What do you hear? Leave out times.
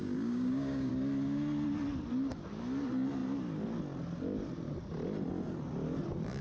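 Enduro motorcycle engine running hard and loud, revving up and down over and over as the throttle opens and closes and the gears change.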